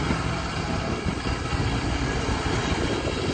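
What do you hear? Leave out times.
Kobelco SK140 excavator's diesel engine running as it swings and dumps a bucket of earth into a dump truck, heard from a distance as a low, steady rumble.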